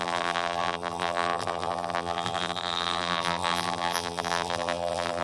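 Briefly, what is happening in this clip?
Indoor basketball game: a steady echoing din of many voices in the gym, with the ball bouncing on the court.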